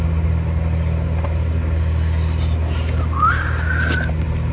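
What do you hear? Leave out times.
A steady low mechanical hum.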